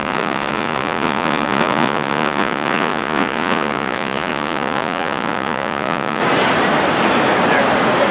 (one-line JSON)
{"title": "Donegall Square N, Belfast, UK - Belfast City Hall-Exit Strategies Summer 2021", "date": "2021-07-04 17:50:00", "description": "Recording of the green space in front of the city hall with people walking, sitting, and/or talking. In the background there are some vehicles passing and a few moments are birds flying.", "latitude": "54.60", "longitude": "-5.93", "altitude": "14", "timezone": "Europe/London"}